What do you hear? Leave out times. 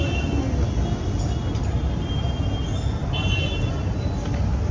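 Steady low rumble of street traffic.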